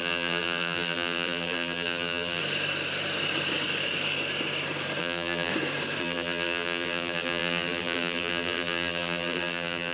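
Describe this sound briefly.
Homemade mini corn sheller, driven by a reused water-pump electric motor through a V-belt, running steadily with a hum and a high whine as corn cobs are fed in and shelled.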